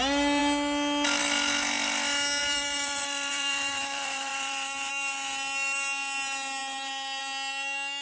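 Cordless oscillating multi-tool starting up with a whine that rises in pitch, then running at a steady high whine that sounds like a dentist's drill. About one and a half seconds in, a gritty grinding joins it as the blade bears on a very hard steel screw. The blade, made for wood and plastic, is not cutting the screw, only blunting its teeth.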